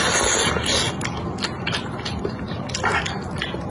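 A person slurping noodles out of soup, a short wet rush of noise about a second long at the start, then chewing them with a string of small wet mouth clicks.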